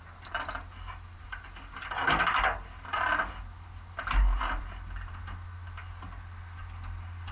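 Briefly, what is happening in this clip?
Scattered clicks, knocks and short rustles of a pilot handling gear in a light aircraft's open cockpit, over a faint low steady hum.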